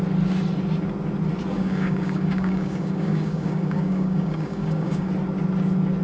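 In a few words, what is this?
headset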